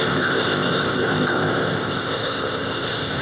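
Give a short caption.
Autorack freight cars rolling past, with the steady noise of steel wheels on rail.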